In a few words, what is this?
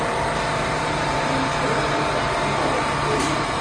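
subway station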